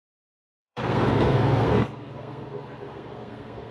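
Silence for about the first second, then a motor starts up loud for about a second and drops to a steady, lower running hum.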